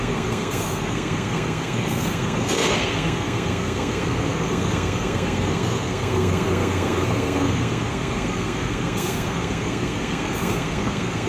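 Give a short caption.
Two-colour, three-servo-motor screen printing machine with UV drying running automatically: a steady mechanical hum.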